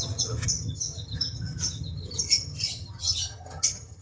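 Lovebird calling in sharp, high chirps that come in quick, irregular runs, over a faint low hum.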